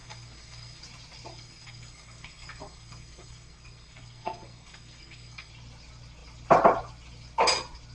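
Wooden spoon stirring in a pan on the stovetop, with light scrapes and taps, then two louder clatters of kitchenware about six and seven seconds in.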